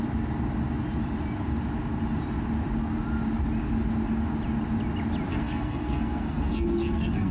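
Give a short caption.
Steady hum of an idling diesel railcar.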